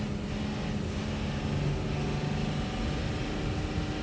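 Inside a moving coach bus: a steady engine drone under the hiss of tyres and rain on the wet road.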